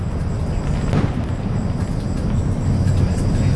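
Aerial fireworks shells exploding: two sharp bangs about a second and a half apart, the first trailed by an echo, over a steady low background rumble.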